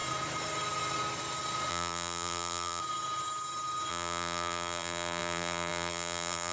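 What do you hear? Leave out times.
Covered hopper cars of a freight train rolling past at close range.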